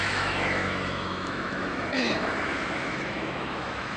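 Road traffic on a highway: cars and motorcycles driving past, their engine and tyre noise running steadily. About two seconds in comes a brief, sharp sound that falls quickly in pitch.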